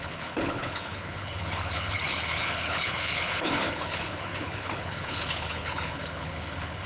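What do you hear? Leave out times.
Hydraulic excavator with a demolition crusher jaw breaking up a reinforced-concrete building frame.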